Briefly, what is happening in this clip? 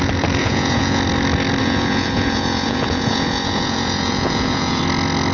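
Motorcycle engine running at a steady cruising speed.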